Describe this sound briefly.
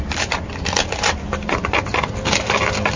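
Prairie dogs gnawing on puffed rice cakes.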